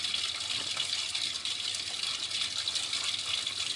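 Steady rush of water running through a drain pipe.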